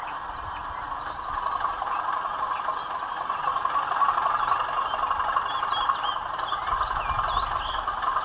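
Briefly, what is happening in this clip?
The DCC sound decoder of a OO gauge model class 37 diesel locomotive plays the steady run of an English Electric diesel engine through a small onboard speaker.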